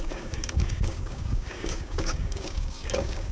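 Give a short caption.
Mountain bike clattering over a rocky trail: irregular sharp knocks and rattles as the tyres strike rocks and the bike jolts. Under them is a low rumble of wind on the microphone that swells a few times.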